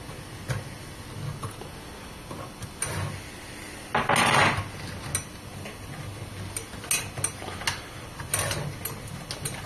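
Small plastic and metal parts clicking and knocking as a replacement limit switch and its bracket are fitted by hand onto a Powermatic cigarette-making machine, with one louder clatter about four seconds in.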